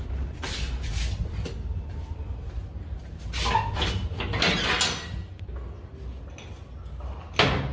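Steel grille security gate being handled: metal latch and bolt rattling and the gate clanking, with one sharp clank near the end.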